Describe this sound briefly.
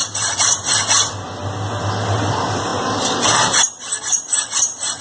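Hand hacksaw cutting a small piece of metal clamped in a bench vise.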